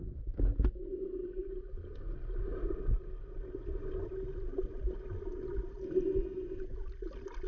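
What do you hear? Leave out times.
Underwater sound picked up by a camera just below the surface of the sea: a steady low rumble of moving water.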